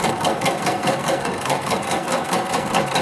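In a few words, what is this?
sewing machine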